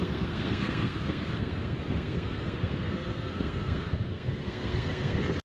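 Riding pillion on a moving two-wheeler: heavy wind buffeting the microphone over engine and road noise. It cuts off suddenly near the end.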